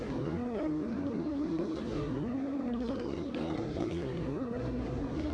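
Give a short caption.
Dirt bike engine heard up close on board, loud throughout and revving up and down over and over as the rider accelerates, shifts and backs off through the motocross track's jumps and corners.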